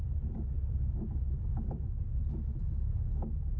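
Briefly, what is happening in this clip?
Steady low wind rumble on the microphone aboard a kayak at sea, with faint, irregular small ticks over it.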